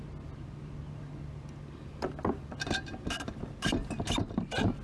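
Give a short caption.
Sharp clicks and knocks of an insulated flask being handled.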